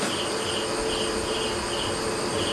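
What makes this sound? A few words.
cricket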